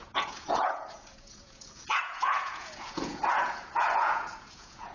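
Dogs barking: about eight short, sharp barks, coming in pairs and small clusters roughly a second apart.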